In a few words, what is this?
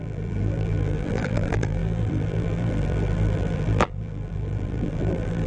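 airsoft rifle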